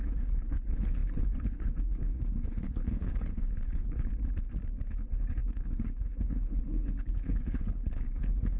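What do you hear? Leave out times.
Loud, steady wind rumble buffeting the microphone during fast movement, with scattered faint clicks and rattles.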